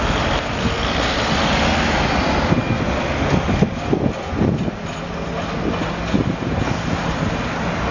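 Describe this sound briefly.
Steady city street traffic with an articulated tram passing.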